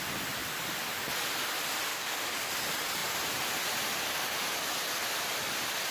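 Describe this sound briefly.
Heavy rainstorm.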